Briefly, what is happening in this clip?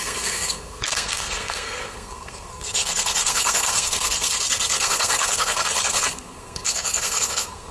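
Close-up scratching of a drawing tool on the paper of a spiral-bound notepad, in long runs of quick back-and-forth sketching strokes for hair, with pauses between runs.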